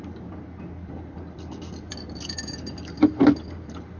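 A stemmed drinking glass clinks with a short high ring about two seconds in, among light handling clicks. About three seconds in comes a brief, loud vocal sound from a man. A steady low hum runs underneath.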